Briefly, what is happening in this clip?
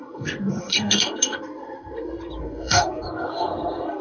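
Light clicks and taps of small metal parts being handled on a motorcycle engine crankcase during assembly.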